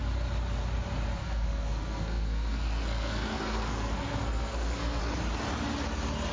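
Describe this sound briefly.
Road traffic.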